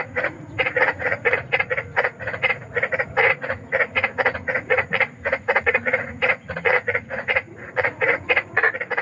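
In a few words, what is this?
frog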